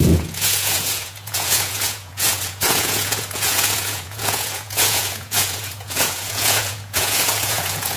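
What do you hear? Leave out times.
Aluminium foil crinkling and rustling in irregular bursts as it is spread and pressed down by hand.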